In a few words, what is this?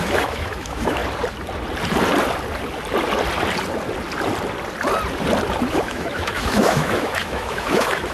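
sea waves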